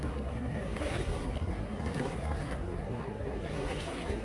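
Wading through shallow seawater: water swishing and splashing around the legs in short, irregular strokes, over a steady rumble of wind on the microphone.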